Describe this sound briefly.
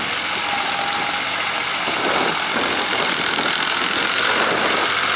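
New Holland TT55 tractor's diesel engine running steadily under load while its rear rotary tiller works through wet paddy-field mud.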